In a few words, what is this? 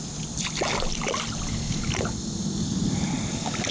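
water splash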